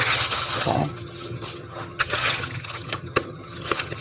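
Priority Mail padded envelope crinkling as it is handled and opened, loudest in the first second, then softer rustling with a few sharp clicks.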